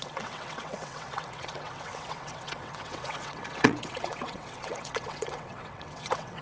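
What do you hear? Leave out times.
Water sloshing and splashing, with scattered clicks and knocks.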